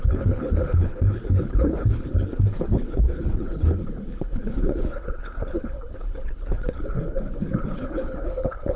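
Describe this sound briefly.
Muffled underwater sound heard through a waterproof camera housing: water rumbling and knocking against the housing.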